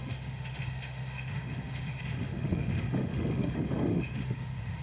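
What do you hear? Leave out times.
Marshall 702 tractor's diesel engine running steadily as it pulls a small square baler that is baling hay.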